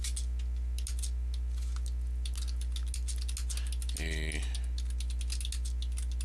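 Computer keyboard being typed on: irregular key clicks throughout, over a steady low electrical hum, with a brief murmur from a voice a little past the middle.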